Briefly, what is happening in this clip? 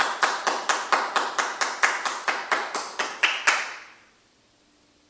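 Applause from a small audience, with individual claps easy to pick out.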